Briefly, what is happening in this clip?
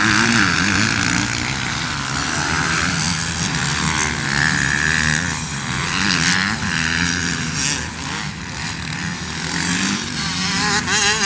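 Motocross motorcycle engines out on the track, revving up and falling back over and over as the bikes accelerate and shift.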